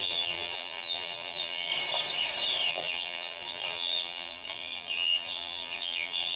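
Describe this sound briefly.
Old 1937 field recording of many birds chirping in a dense, continuous chorus of short twittering calls, played back through loudspeakers.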